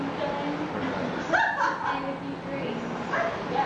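People's voices talking and laughing in a room. A brief high-pitched yelp stands out about halfway through.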